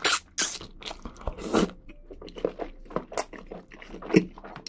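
Close-miked mouth sounds of a person eating wide Chinese glass noodles: irregular wet chewing and slurping with sharp smacks, loudest in the first two seconds.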